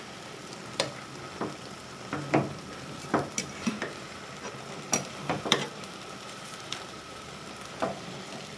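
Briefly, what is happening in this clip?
Omelette of egg, tomatoes and fried potatoes sizzling quietly in a nonstick frying pan. A fork scrapes and taps against the pan now and then as the edges are lifted to let the egg spread, giving scattered sharp clicks.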